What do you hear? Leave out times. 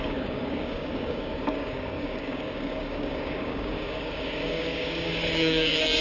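Steady road and wind noise from riding a bicycle on a city road, with a motor vehicle's engine running.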